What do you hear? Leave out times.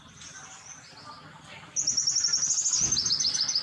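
Birds calling: a few quick, high chirps that sweep down in pitch.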